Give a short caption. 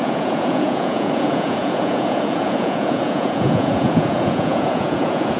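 Steady rush of river water pouring over a low weir.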